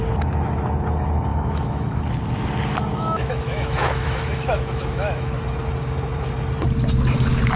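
A cast net lands in a shallow puddle with a short splash about three and a half seconds in. Under it runs a steady low engine hum, like an idling truck.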